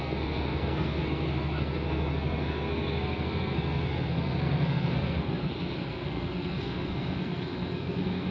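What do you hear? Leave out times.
Inside a Scania L94UB Wright Solar bus on the move: the engine and drivetrain run with a steady whirring.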